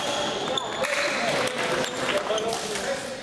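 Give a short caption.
Badminton rally sounds: sharp racket hits on the shuttlecock and court shoes squeaking on the sports floor as a player lunges, over voices in the hall.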